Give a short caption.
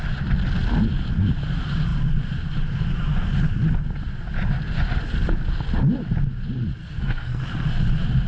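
Strong wind buffeting the microphone in gusts, over the rush of a kiteboard skimming across choppy water.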